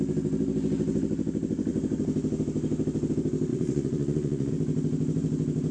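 Yamaha R3's parallel-twin engine idling steadily through a replica Yoshimura Alpha slip-on exhaust, heard from about 10 meters in front, with an even, low pulsing beat. It is not very loud.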